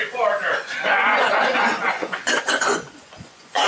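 People talking and chuckling, with a few sharp bursts in the second half and a sudden loud one near the end.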